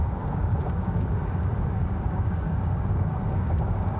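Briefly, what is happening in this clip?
Steady road and engine rumble heard inside a car cruising on a highway.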